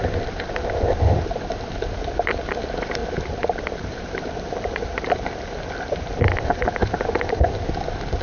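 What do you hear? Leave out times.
Muffled underwater sound picked up by a camera in a waterproof housing: a steady bubbling, watery hiss with scattered sharp clicks and knocks.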